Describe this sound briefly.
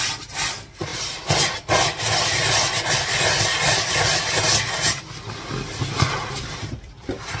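A scrubbing brush and rubber-gloved hands scrubbing a wet puffer jacket in detergent, in repeated back-and-forth strokes.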